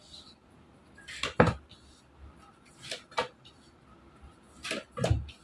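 Tarot cards being dealt one at a time onto a cloth-covered table: faint card snaps and taps, one at the start and then three pairs about a second and a half apart.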